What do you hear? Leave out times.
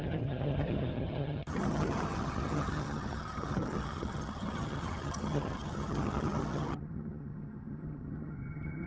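Strong wind buffeting the microphone over a rough sea, a dense low rumbling noise that shifts abruptly in character several times.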